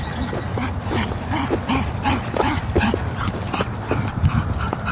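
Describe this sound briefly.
Pug puppy making a string of short, soft, irregular vocal sounds, over a steady low hum.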